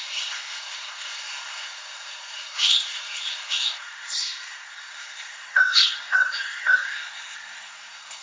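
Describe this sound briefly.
Several small birds chirping and calling: many short, sharp chirps scattered through.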